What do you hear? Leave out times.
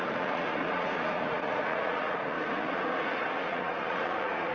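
Steady jet noise from a Harrier jump jet's Rolls-Royce Pegasus engine as the aircraft flies slowly overhead, even in level throughout.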